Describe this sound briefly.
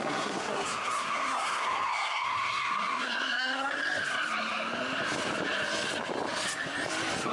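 BMW E36 3 Series doing doughnuts: its rear tyres squeal continuously while the engine revs hard.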